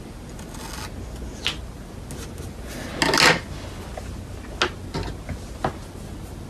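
Hands handling washi tape and planner paper: a few light ticks and one louder short scratchy rustle about three seconds in.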